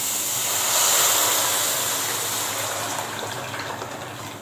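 Hot oil in a frying pan of onion and parsley sizzling loudly as grated tomato is poured in. The hiss peaks about a second in, then fades as the tomato covers the pan.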